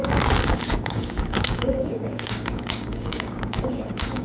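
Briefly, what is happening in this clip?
Crinkling and crackling of a plastic bag being handled, with many sharp clicks.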